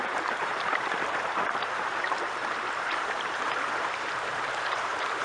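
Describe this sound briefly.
Fast-flowing river running steadily: an even rush of moving water with small splashes.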